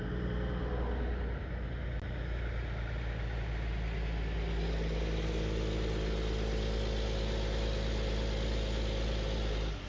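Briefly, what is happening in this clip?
Heavy diesel truck engines running loud and close, a deep rumble with a strong engine note.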